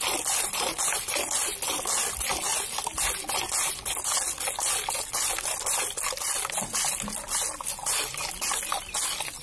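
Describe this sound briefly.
Cow being milked by hand into a steel bowl: a steady rhythm of milk squirts hissing into the foamy milk already in the bowl.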